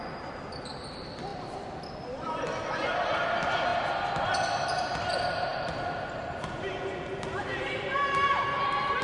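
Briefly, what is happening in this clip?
A basketball dribbled and bouncing on a hardwood court, echoing in a large hall, with players' and coaches' voices calling out during play.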